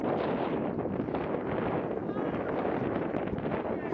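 Steady wind noise buffeting the microphone.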